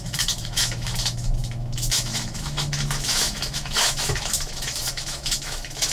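A foil trading-card pack being torn open and its wrapper crinkled as the cards are pulled out, in a string of short papery crackles over a low steady hum.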